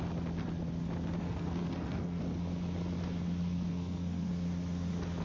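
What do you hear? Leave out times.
Airboat's engine and air propeller running steadily, a loud, even low hum, with wind buffeting the microphone.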